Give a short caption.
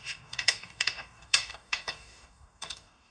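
Irregular light metallic clicks and taps as bolts are run in by hand inside an open small-engine crankcase.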